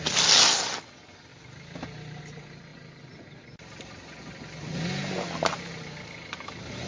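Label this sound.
potato chips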